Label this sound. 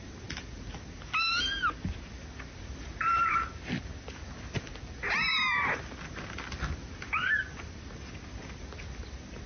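kitten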